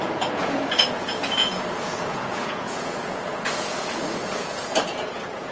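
Volvo B10BLE bus heard from inside the saloon on the move: the steady whooshing run of the engine and its cooling fan, the 'hoovering' sound, with clicks and rattles from the body. About three and a half seconds in, a hiss of air starts suddenly and lasts a little over a second.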